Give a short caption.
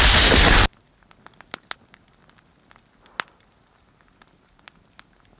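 Loaded gear sled sliding fast down a snowy slope.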